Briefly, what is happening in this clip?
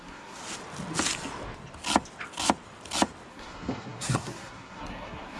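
Knife strokes on a chopping board: a handful of sharp, irregularly spaced knocks with scraping between them.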